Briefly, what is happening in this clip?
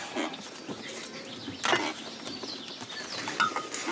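Handling noises from unhooking a blue catfish and laying it in a landing net in a small boat: scattered clicks and rustles.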